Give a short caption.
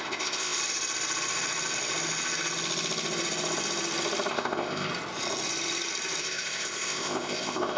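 Wood lathe spinning a resin-and-hardwood-block bowl blank while a hand-held turning tool cuts its bottom to make the chuck recess: a continuous scraping hiss of cutting.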